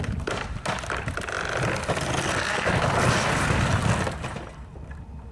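Small wood-frame shed collapsing: a run of sharp cracks and snaps of breaking timber, then a long, loud crashing and crunching as the shingled roof comes down. It dies away about four and a half seconds in.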